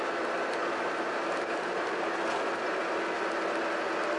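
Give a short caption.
Alexander Dennis Enviro500 MMC double-decker bus engine and drivetrain running on the move, recorded on board: a steady mechanical hum with gear whine.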